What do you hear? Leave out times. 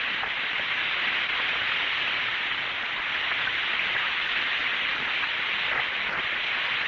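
Steady, even static hiss on the Friendship 7 Mercury capsule's audio recording, dull and with no high end.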